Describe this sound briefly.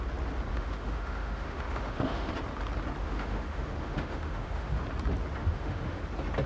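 Steady rain falling, with a few faint knocks.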